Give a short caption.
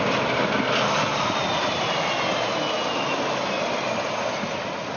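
Highway traffic: a tank truck approaching and a pickup truck driving past.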